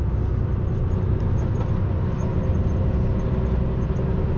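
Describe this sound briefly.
Volvo heavy truck's diesel engine and road noise, heard from inside the cab while driving: a steady low rumble.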